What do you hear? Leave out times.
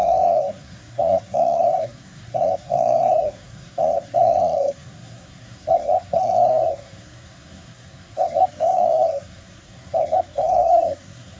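Spotted dove (terkukur) cooing.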